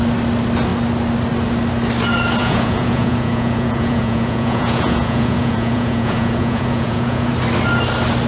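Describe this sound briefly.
Track tamping machine at work: its engine and hydraulics run with a steady low drone and a constant high whine.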